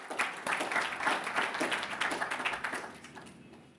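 Audience applause: many hands clapping densely, then dying away over the last second or so.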